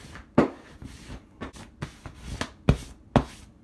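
A hand rubbing and slapping at a thin layer of water in a metal baking pan, a quick wet stroke about two or three times a second.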